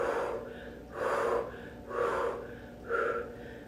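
A woman breathing hard in time with pulsing sumo squats, with four sharp, audible exhales about a second apart.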